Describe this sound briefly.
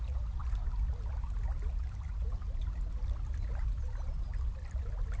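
A small river running, with a steady trickling and gurgling of water over a low rumble.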